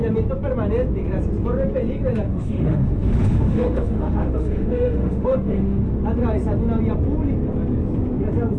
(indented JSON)
{
  "title": "Universidad Nacional de Colombia, Avenida Carrera 30 #, Bogota, Cundinamarca, Colombia - FOr the old people",
  "date": "2013-05-22 07:27:00",
  "description": "Alguien que vende esferos para mantener a unos ancianos.",
  "latitude": "4.63",
  "longitude": "-74.09",
  "altitude": "2558",
  "timezone": "America/Bogota"
}